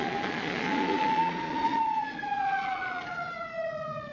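Police car siren that wails up and then slowly winds down in pitch.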